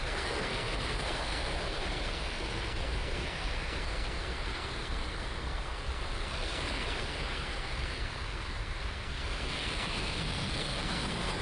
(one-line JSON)
{"title": "溪口, 淡水區, New Taipei City - On the coast", "date": "2016-11-21 16:07:00", "description": "On the coast, The sound of the waves, Aircraft sound", "latitude": "25.24", "longitude": "121.45", "timezone": "Asia/Taipei"}